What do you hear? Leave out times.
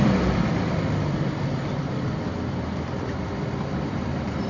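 Cabin sound of a 1999 NovaBus RTS transit bus with its Cummins ISC diesel engine running.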